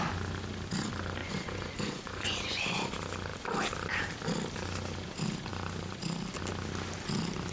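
Siberian cat purring, a low steady rumble that breaks off briefly now and then. Two soft knocks come about half a second apart near the start.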